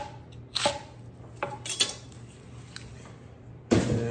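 Chef's knife chopping romaine lettuce on a wooden cutting board: two firm chops about a second apart, then a few lighter knocks. Near the end comes a louder clatter with a brief ringing tone.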